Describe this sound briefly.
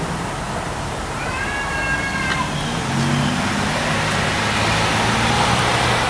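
A vehicle passing on the street.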